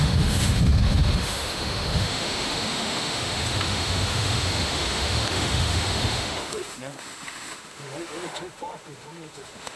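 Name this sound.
wind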